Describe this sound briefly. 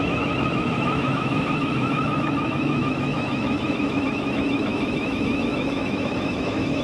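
Thameslink Class 700 electric multiple unit running along the platform, a steady rumble of wheels on rail.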